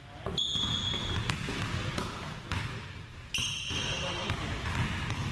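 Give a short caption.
Basketball dribbled on a hardwood gym floor, bouncing repeatedly, with sneakers squeaking sharply on the court a few times.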